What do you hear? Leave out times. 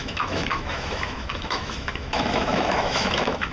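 A bull terrier moving about on carpet: scattered light clicks and rustling.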